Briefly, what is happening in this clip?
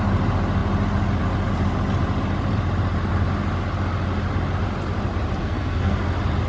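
New Holland T6050 tractor's six-cylinder diesel engine running as the tractor drives away.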